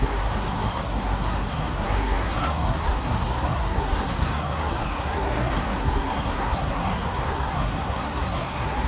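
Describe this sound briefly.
A cricket chirping.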